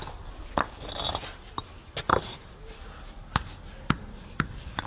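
A series of sharp, irregular knocks and taps, roughly one every half second to second, from hand work on a road-paving job, like stones or tools being knocked into place.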